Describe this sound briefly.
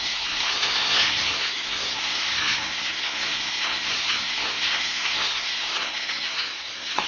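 Malabar spinach, potatoes and taro frying in oil in a kadai with a soft, steady sizzle, while a wooden spatula stirs the leaves through, scraping against the pan.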